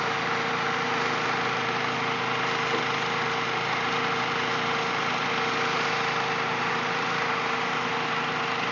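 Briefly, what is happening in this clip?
Hitachi ZX 470-3 high-reach demolition excavator's diesel engine and hydraulics running steadily, with a constant tone over the engine noise.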